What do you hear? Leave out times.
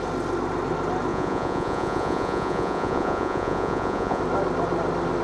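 Komatsu crawler bulldozer's diesel engine idling steadily.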